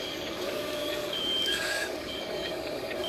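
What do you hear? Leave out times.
Remote-control toy construction vehicles working in sand: a steady whir of their small electric motors, broken by several bursts of short, high, evenly spaced reversing beeps.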